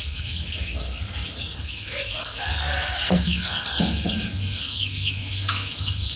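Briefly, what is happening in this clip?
Chickens clucking in the background, with many quick high chirps throughout, over a low steady hum.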